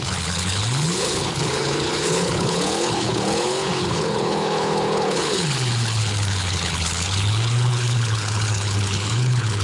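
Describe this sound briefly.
Demolition derby trucks' engines revving loudly, the pitch rising and falling over and over as the drivers accelerate and back off.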